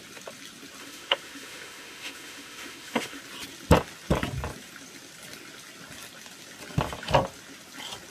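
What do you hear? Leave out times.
Sharp knocks and clacks of hard objects at irregular intervals, some single and some in quick twos and threes, over a faint steady hiss.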